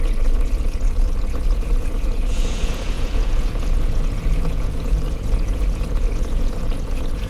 Centre, Ottignies-Louvain-la-Neuve, Belgique - Underground pipe
Louvain-La-Neuve is an utopian city, where surface is pedestrian and underground is sights to cars. Also, the underground places are crossed with myriad of big pipes ; inside there's water, drains, gas, electricity, etc... This is a recording of one of these pipes.
24 March 2016, 16:30